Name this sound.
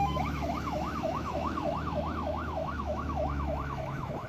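fire engine siren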